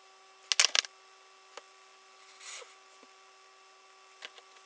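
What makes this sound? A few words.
makeup tools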